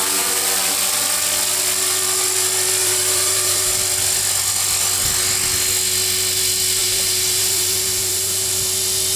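Electric 450-size RC helicopter's motor and rotor whining steadily with a high pitch during its automatic landing, growing slightly fainter as it descends and settles on the ground, still at flight speed.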